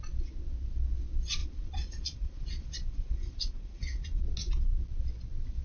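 A stack of 1983 Fleer baseball cards being flipped through by hand. The card edges make faint, scattered clicks and rustles.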